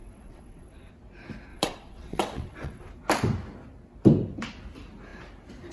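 Plastic mini hockey sticks and a small ball knocking during a knee-hockey rush: about six sharp clacks and slaps spread over the last four seconds, the loudest near the middle, after a quiet start.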